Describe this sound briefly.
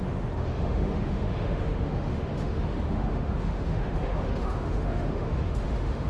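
City street traffic: a steady din of cars and motor scooters.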